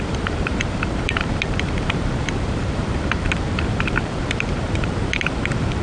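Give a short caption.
Raindrops tapping irregularly on a hard surface close to the microphone.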